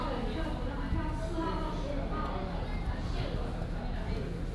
Puli Bus Station, Nantou County - In the bus station hall
bus station, In the station hall